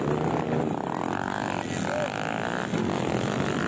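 Dirt-bike engines running, with one off-road motorcycle riding away along the dirt track.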